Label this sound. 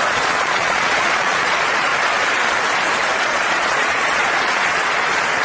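audience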